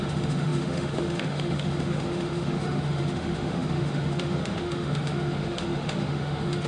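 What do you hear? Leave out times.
Fingertips rubbing and kneading a client's damp hair and scalp in a head massage, soft and close, over a steady low hum from room equipment such as a fan or air conditioning.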